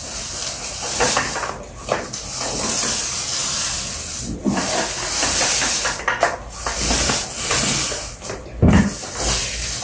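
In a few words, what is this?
paint roller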